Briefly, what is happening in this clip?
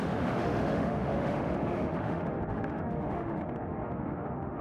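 F-15E Strike Eagle twin jet engines in afterburner, a loud roar as the jet pulls up and climbs away.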